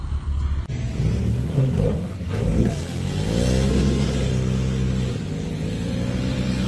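Side-by-side and ATV engines working through a mud pit: louder from about a second in, an engine revs up and down several times, then runs at a steady, fairly high drone.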